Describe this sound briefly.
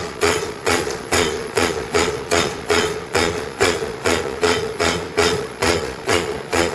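CNC electric servo turret punch press: its drives hum with a steady whine.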